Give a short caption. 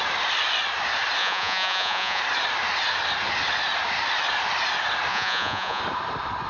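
SNCF electric locomotive BB 22343 hauling an Intercités train of Corail coaches passes at speed.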